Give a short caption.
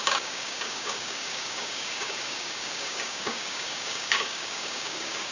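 Thread being drawn through leather in hand stitching.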